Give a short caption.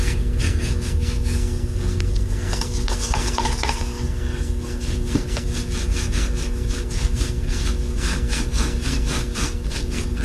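Round wax brush scrubbing soft dark wax into a raised, textured paste surface: a continuous scratchy rubbing.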